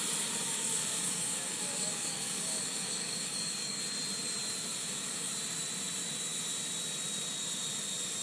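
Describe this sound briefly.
Jakadofsky model gas turbine in a scale RC helicopter spooling down: a high whine sliding slowly down in pitch over a steady hiss, getting gradually quieter.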